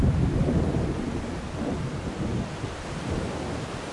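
Low rumble of thunder from a passing thunderstorm, loudest at the start and dying away.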